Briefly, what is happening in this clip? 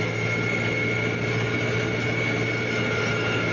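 Tractor diesel engine starting on the key and settling to a steady run.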